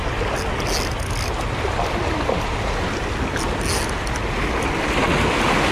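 Steady wind noise on the microphone over waves washing against shore rocks, with a few faint ticks.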